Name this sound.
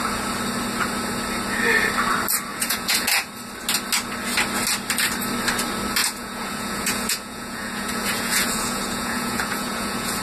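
plastic bag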